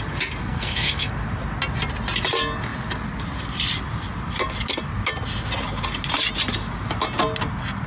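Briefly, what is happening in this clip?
Folding camp table's thin sheet-metal top and wire legs clinking and scraping as it is taken from its pouch and fitted together.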